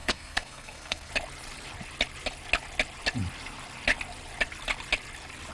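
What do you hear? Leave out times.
Starch being stirred into water with a spoon.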